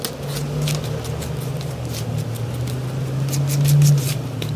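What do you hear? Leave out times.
Metal palette knife working thick acrylic paint on a hard glossy surface.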